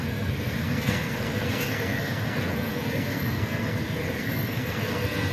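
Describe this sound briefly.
Double-stack intermodal freight train passing close at speed: a steady, continuous rumble of steel wheels on rail from the container cars.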